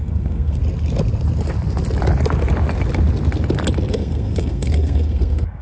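Wind buffeting the microphone in a steady low rumble, with irregular dry crackling and rustling of dry grass stalks over it.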